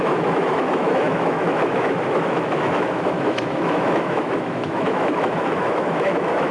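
Passenger train running on the rails: a loud, steady rushing noise from the moving carriages.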